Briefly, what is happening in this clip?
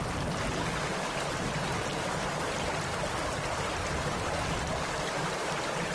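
Shallow stream running steadily over rocks, with a few brief clicks of a knife against a freshwater pearl mussel shell.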